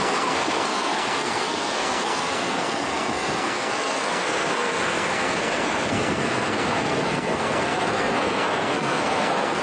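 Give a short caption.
Atlantic surf breaking and washing over a rocky volcanic shoreline: a steady rush of waves that swells and eases.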